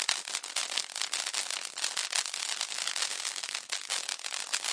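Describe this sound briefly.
Black Cat Wild Blue Yonder 200 g firework fountain spraying.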